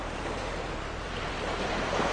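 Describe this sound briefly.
Waves washing onto a beach, the surf rising and falling in a few swells.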